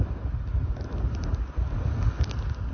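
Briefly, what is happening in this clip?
Hurricane-force wind buffeting the microphone in a heavy, gusting low rumble, over the hiss of storm surf breaking against a seawall.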